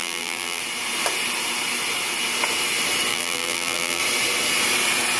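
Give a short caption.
An electric motor appliance runs with a steady hum and whine.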